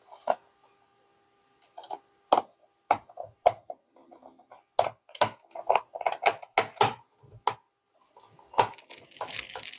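Screwdriver driving small screws into a plastic tape-measure case: irregular clicks and taps of the driver on the screws and of hands on the plastic housing, with a couple of seconds of scratchy noise near the end.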